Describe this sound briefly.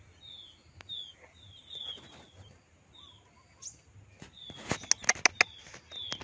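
A flock of small birds chirping in the trees: short, high, falling chirps repeated quickly over and over, faint.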